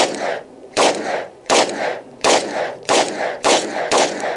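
Seven pistol shots in about four seconds from a Springfield Prodigy 1911 DS firing Winchester Defender +P 124-grain rounds, each with a short echo, the shots coming a little faster toward the end.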